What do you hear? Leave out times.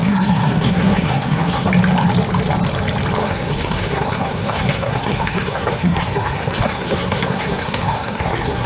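Creek water flowing and trickling over rocks, a steady, even rush.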